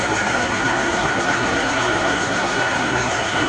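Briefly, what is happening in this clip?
Rotary veneer peeling lathe running, a poplar log turning against the knife as a thin sheet of veneer peels off. It makes a steady, loud mechanical clatter with a constant high tone.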